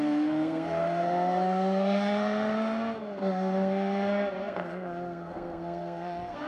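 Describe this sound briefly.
Slalom rally cars' engines revving hard, the pitch repeatedly climbing under acceleration and falling away as the cars brake and change gear between the cones.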